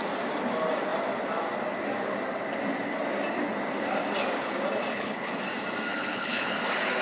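Older Tatra tram rolling slowly round a tight curve of the terminal loop, its steel wheels grinding and squealing against the curved rails. The thin high squeal tones grow stronger about six and a half seconds in.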